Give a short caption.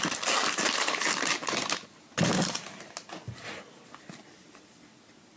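Foil wrapper of a 2011 SP Authentic football card pack being torn open and crinkled.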